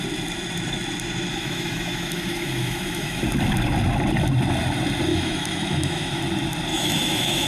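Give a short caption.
Scuba diver breathing through a regulator underwater.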